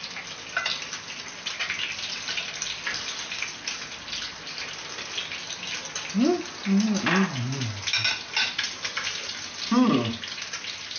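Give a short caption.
Fleischpflanzl (German meat patties) sizzling and crackling steadily in a frying pan.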